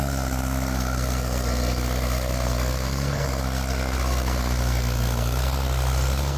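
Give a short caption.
Mahindra 575 DI XP Plus tractor's four-cylinder diesel engine pulling a cultivator under heavy load. It runs steadily, its pitch sagging slightly a couple of times and recovering: the engine holds its revs under the load without bogging down.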